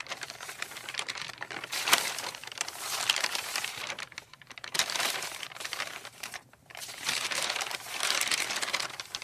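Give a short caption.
Sheets of paper rustling in the wind: irregular crinkly rustling that swells and fades in uneven waves.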